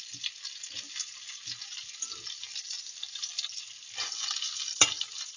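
Salmon fillets sizzling and crackling in hot oil in a nonstick frying pan, with small clicks throughout and one sharp click about four and a half seconds in.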